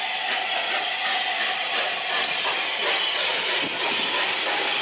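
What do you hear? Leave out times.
Bulleid Battle of Britain class steam locomotive 34067 Tangmere, a three-cylinder Pacific, approaching and passing with its train, growing steadily louder.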